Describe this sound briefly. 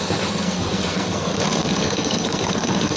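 A large bakery planetary mixer's motor running steadily, with a few light clicks of steel cake rings being set on the counter.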